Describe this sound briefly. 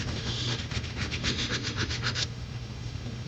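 A coin scraping the scratch-off coating from a paper lottery ticket.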